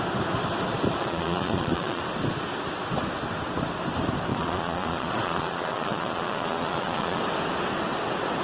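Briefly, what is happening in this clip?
Lake Superior waves breaking on a rocky shore: a steady rush of surf with a louder crash now and then as a wave hits the rocks.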